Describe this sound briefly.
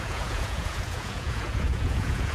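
Wind buffeting the microphone over the rush of water past a small sailboat's hull as it surfs down waves in strong wind.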